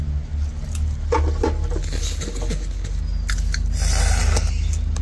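A boy eating huiscoyol palm fruits: small mouth clicks and sucking, with two sharp clicks about a second in and short hissy slurps, over a steady low rumble.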